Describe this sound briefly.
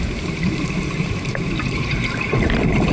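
Scuba regulator breathing underwater.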